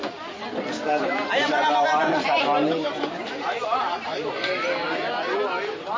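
People chattering, several voices talking at once, loudest about a half to two and a half seconds in.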